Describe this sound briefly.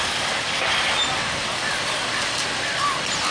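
Crowd hubbub from many people talking at once, with a few short bird-like chirps over it.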